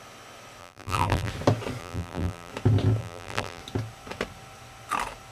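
Ice cubes being chewed: a run of irregular crunches and cracks in the mouth, beginning about half a second in.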